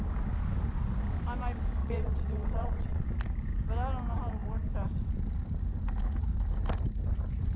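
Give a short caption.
A woman talking, her voice partly buried under steady wind buffeting the action-camera microphone as she rides a recumbent trike; the low wind rumble is the loudest sound.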